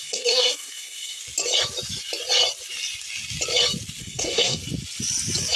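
A wooden spatula scrapes and turns chunks of fried potato and taro around a metal kadai in repeated strokes, about one a second. This is the spices being sautéed (kosha) into the vegetables in oil, with a light sizzle under the scraping.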